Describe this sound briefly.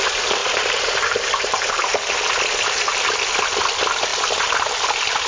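Fish deep-frying in hot oil in a plough-disc pan: loud, steady bubbling and crackling. The fish were just put in, and the oil bubbles hard until they are crisp enough on one side to turn.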